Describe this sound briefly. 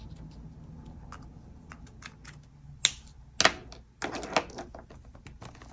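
Art marker tips scratching and rubbing across a paper card.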